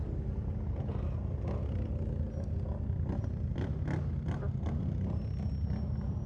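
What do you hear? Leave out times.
ATV engines.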